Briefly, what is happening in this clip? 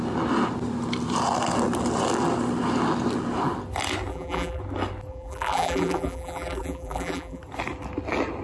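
Close-up biting and chewing of hard, crumbly white chunks: repeated crisp crunches and crackles.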